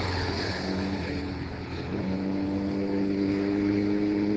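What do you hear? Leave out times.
Several motorcycle engines, one after another, accelerating and easing off through tight bends, their pitch rising and falling with the revs.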